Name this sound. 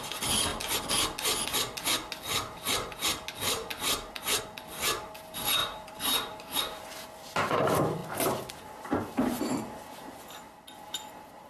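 hand file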